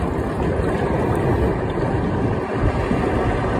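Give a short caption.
A steady rumbling noise with a hiss over it, even throughout.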